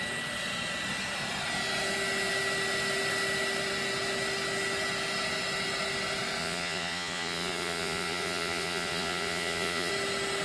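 Handheld craft heat tool running steadily, its fan blowing with a steady high whine over a lower hum, drying a wet water-and-paint wash on canvas.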